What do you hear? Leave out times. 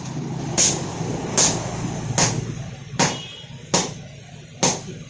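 Sledgehammers struck in turn by two strikers on red-hot steel on an anvil, hand-forging a knife blade.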